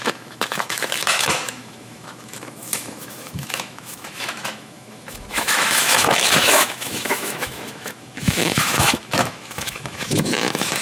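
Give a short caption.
Paper sticker sheets rustling and crinkling as stickers are peeled off their backing and pressed onto a paper page, in uneven bursts with a few sharp clicks.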